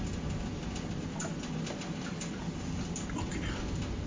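Scattered light clicks and taps of a wet kitchen knife cutting a sushi roll into pieces on a wooden cutting board, over a steady low murmur from a television in the room.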